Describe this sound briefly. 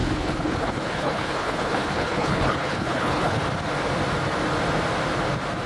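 Steady machinery hum and rumble heard from a ship's deck, with a faint murmur of voices. The sound changes abruptly several times.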